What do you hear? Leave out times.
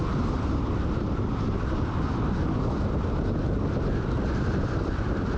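Steady road and wind noise of a car driving along a paved road, with wind rumbling on the camera's microphone. It is an even, unbroken rush with no gear changes or other events.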